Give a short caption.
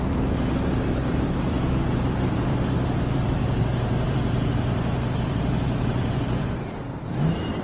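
Heavy vehicle engine running at a steady low hum.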